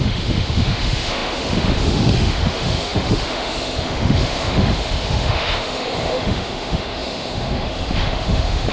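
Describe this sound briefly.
Siphon-feed paint spray gun hissing as compressed air atomises paint onto the truck cab's panel.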